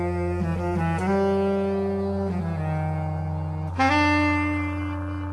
Excerpt from a private concert recorded at Gallery Schmidt-Maczollek, nov. 29, 2007. From the concert series "Bitte nicht fuettern" (i. e. Don't feed) taking place in various private spaces.
Players: Thomas Heberer, tp - Matthias Muche, trb - Dirk Raulf, sax
Galerie Schmidt-Maczollek